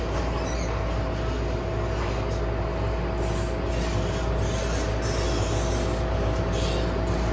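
Cabin noise of an MTR Tsuen Wan Line M-train running at speed through a tunnel: a steady low rumble of wheels on rail with a constant hum.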